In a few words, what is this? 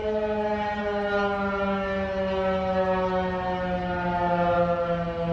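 warning siren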